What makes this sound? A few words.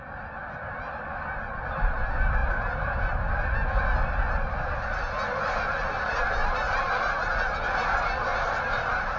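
geese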